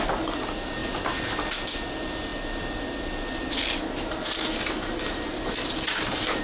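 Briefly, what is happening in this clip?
Scattered clicks, taps and rustles of CD cases and their packaging being handled, in short separate bursts with quiet between them.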